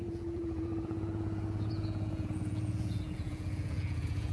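Level crossing barriers rising, the barrier machines' motor running with a steady hum that sags slightly in pitch. Underneath is a low rumble that grows louder near the end.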